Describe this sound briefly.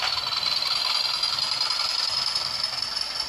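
Model Class 20 diesel locomotive running on a model railway layout: its small electric motor whines, the pitch climbing steadily as it speeds up.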